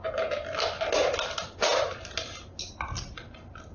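Thin plastic water bottle crackling and clicking as it is handled, with a straw being forced through holes in its sides using a screwdriver. Irregular sharp clicks, loudest about a second in and again just before two seconds, thinning out toward the end.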